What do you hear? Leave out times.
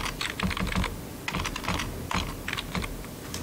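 Typing on a computer keyboard.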